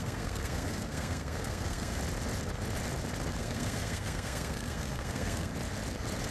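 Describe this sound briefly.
Indian Railways sleeper coach running along the track: a steady low rumble of wheels on rails.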